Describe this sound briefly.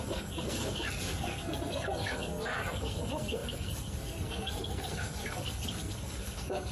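A flock of chickens foraging on the ground, clucking in scattered short calls.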